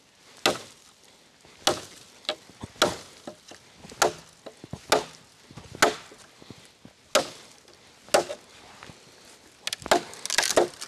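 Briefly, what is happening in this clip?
Beavercraft AX1 hatchet chopping into a fallen log.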